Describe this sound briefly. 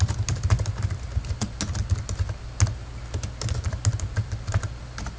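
Typing on a computer keyboard.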